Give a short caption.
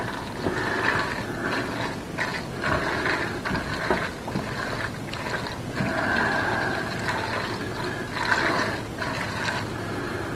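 A utensil stirring thick macaroni and cheese in a stainless steel pot: quiet, irregular scraping and sticky mixing sounds.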